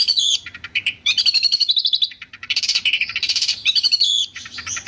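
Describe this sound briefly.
Long-tailed shrike (cendet) singing loudly in a clear training recording.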